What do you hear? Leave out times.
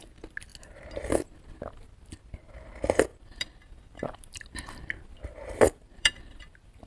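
Close-up mouth sounds of eating bakso, beef meatball soup with rice vermicelli: wet chewing and lip smacks, with a few slurps of the spicy broth from a spoon. Now and then a spoon clinks against the bowl.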